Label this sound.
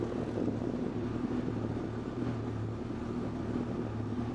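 motorcycle engine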